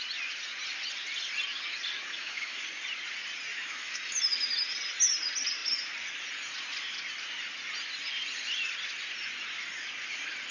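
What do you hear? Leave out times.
Flock of starlings chattering at a reedbed roost: a dense, continuous mass of overlapping calls.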